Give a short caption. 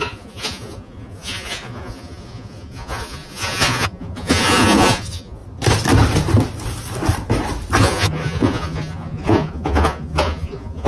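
Cardboard box being opened and unpacked by hand: flaps and packaging rustling.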